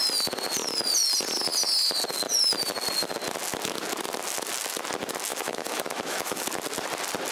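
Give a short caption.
A row of consumer firework cakes firing together: a continuous dense barrage of launch thumps, bangs and crackle.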